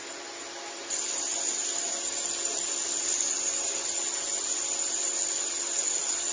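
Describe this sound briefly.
Taro-stolon curry sizzling in a nonstick pot.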